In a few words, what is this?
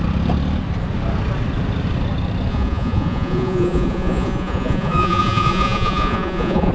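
vehicle horn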